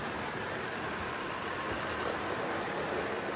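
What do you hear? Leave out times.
Lionel O-gauge model steam locomotive and cars running on three-rail track: a steady rolling rush of metal wheels on the rails, with a faint motor hum that comes and goes.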